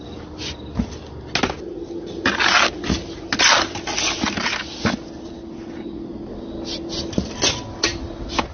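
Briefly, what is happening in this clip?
A hand scoop cut from a motorcycle fender scraping and digging through gritty dirt and stones in a plastic bucket.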